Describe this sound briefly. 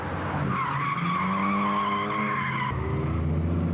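Cars drifting through a bend: engines revving hard with their pitch rising, and tires squealing.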